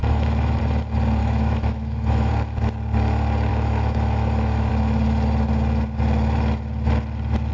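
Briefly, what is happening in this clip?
Engine and propeller of a DG505MB self-launching motorglider running steadily under power, a constant drone heard from inside the cockpit.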